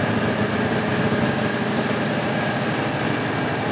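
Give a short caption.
Large Caterpillar diesel generator set running steadily, a deep engine drone with a steady high whine over it.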